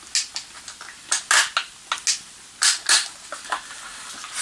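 A string of irregular sharp plastic clicks and knocks as a nunchuck-type battery is pushed into the battery compartment around the gearbox of a polymer-bodied airsoft M249 replica.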